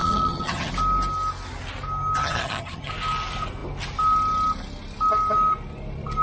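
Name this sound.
reversing alarm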